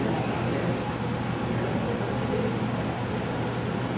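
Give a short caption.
Steady room ambience of a large hall: a constant low hum under faint, indistinct background chatter.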